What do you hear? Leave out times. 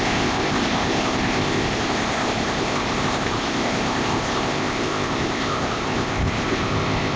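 Shallow rocky river running over stones and boulders in small rapids: a steady rush of babbling water.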